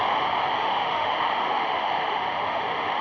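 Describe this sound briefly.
Steady, even hiss of an old film soundtrack, with no commentary.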